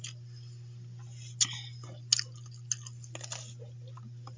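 A person chewing close to the microphone, with a few short wet mouth clicks and smacks between about one and three and a half seconds in, over a steady low hum.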